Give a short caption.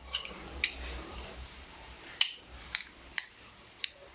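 Small, irregular plastic clicks and taps as fingers handle and squeeze the plastic casing of a correction-tape dispenser.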